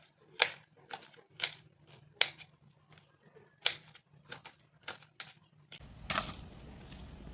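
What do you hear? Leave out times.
Kitchen knife slicing green chillies on a wooden cutting board.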